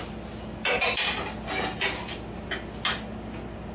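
A few light clicks and taps: a quick cluster about a second in, then single fainter ticks, over a low steady hum.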